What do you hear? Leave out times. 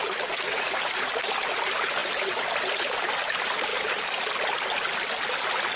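Steady sound of running water, an even trickling rush that does not change throughout.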